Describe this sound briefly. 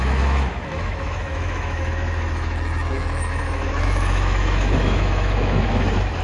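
Recycling garbage truck's engine running.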